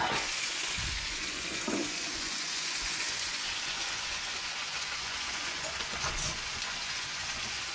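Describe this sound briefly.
Chopped tomatoes and onion sizzling steadily in a frying pan. About nine sharp, irregular knocks of a chef's knife on a wooden cutting board come through it as cherry tomatoes are halved.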